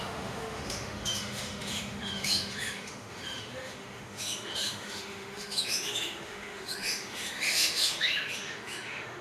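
Caged birds chirping and squawking in many quick, short calls, busiest around eight seconds in, over a faint steady low hum.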